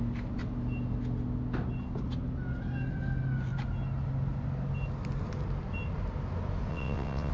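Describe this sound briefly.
Jeep engine and road noise while driving.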